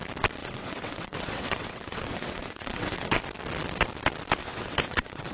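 Aircraft intercom/radio audio feed hissing steadily while nobody transmits, broken by scattered sharp crackling clicks. A loud rush of noise cuts in right at the end as the line opens.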